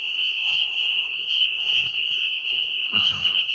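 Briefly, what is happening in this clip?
A dense chorus of frogs: many high, short rising calls overlapping into a steady chorus.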